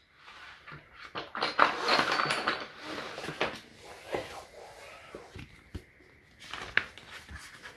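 Light rustling of paper and packaging with small knocks of wooden pieces as a cardboard box of wooden toy parts is rummaged through. Near the end an instruction booklet is handled and opened, with more rustling and a sharp click.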